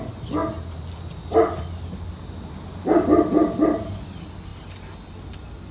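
A dog barking in short bursts: single barks about half a second and one and a half seconds in, then a quick run of four barks around three seconds in, over a low steady hum.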